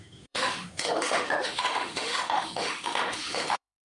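Perforated metal ladle scraping and clinking against the bottom of a metal pressure cooker while stirring mustard seeds and dals in hot oil: a rapid clatter from just under half a second in that cuts off abruptly near the end.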